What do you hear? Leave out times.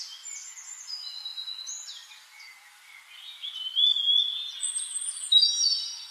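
Birds singing.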